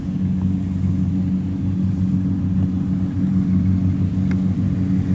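Kubota DC70 Pro combine harvester's diesel engine running steadily under load while harvesting rice, a low even drone, with one brief click near the end.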